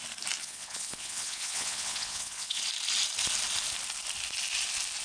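Shredded zucchini and potato pancakes sizzling steadily in hot oil in a frying pan.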